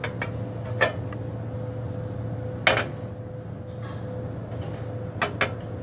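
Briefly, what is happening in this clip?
Butter melting in a stainless steel frying pan on a portable gas burner: scattered light crackles and ticks.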